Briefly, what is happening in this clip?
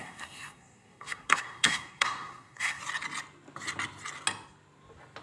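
Metal spoon scraping and clinking against a small stainless steel saucepan in irregular strokes, stirring butter into starch to make a roux.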